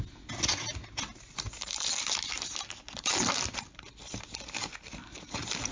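Foil trading-card pack wrapper being torn open and crinkled in a string of irregular rips, the loudest two to three and a half seconds in.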